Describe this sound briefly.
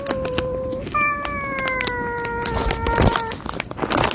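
A stray cat meowing over and over, about four long drawn-out meows that each sink slightly in pitch: begging for food it knows is about to be handed out. Between the meows come short sharp crackles of a plastic snack wrapper being torn open.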